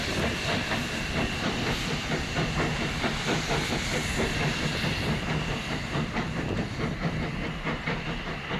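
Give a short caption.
Virginia & Truckee #29, a 2-8-0 steam locomotive, working away under load: quick, regular exhaust chuffs over a loud steam hiss.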